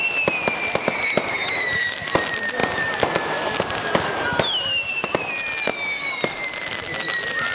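Fireworks going off in a display: several overlapping whistles, each sliding slowly down in pitch over a few seconds, with a new one starting about halfway through, over a steady scatter of sharp pops and crackles.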